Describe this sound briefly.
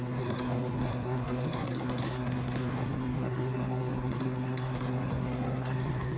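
Optare Tempo single-deck bus under way, heard from inside the passenger saloon: a steady diesel engine drone with road noise and scattered light rattles.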